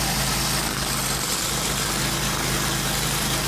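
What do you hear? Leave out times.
Hot-water pressure washing with vacuum recovery: a steady engine-driven drone under a constant hiss of water jetting from a surface cleaner spinning over brick pavers, with the recovery vacuum drawing the wash water away.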